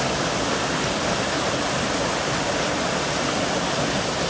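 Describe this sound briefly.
Small waterfall and mountain stream rushing over boulders: a steady, unbroken rush of water.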